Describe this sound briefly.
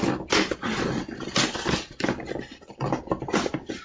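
Cardboard box being pried open and handled.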